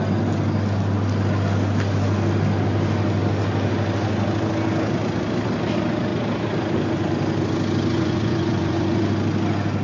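Steady low mechanical hum, as of an engine running, with a faint higher tone joining from about two and a half seconds in to about nine and a half seconds in.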